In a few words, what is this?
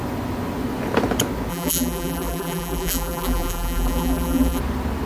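lock pick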